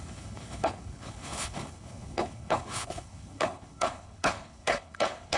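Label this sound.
wood striking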